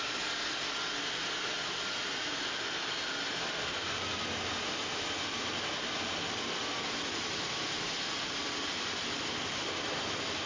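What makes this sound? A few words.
dust extractor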